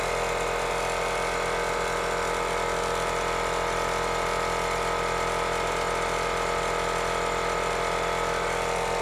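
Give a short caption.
Handheld hair dryer running steadily, blowing on a freshly airbrushed crankbait to dry the wet paint.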